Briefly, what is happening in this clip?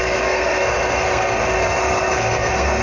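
Model railroad coal train running on the layout.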